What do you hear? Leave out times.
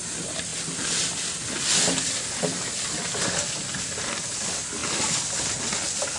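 Cows tearing and chewing fresh-cut grass at a feed trough: a run of irregular crunching and rustling clicks over a steady high hiss.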